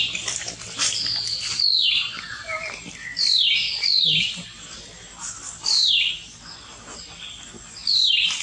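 An animal's high, short calls, each a quick falling whistle, repeated about six times at uneven gaps of one to two seconds.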